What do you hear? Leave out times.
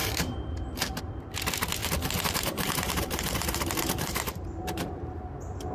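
1925 Remington Model 2 portable typewriter being typed on: runs of rapid key and typebar clatter broken by short pauses.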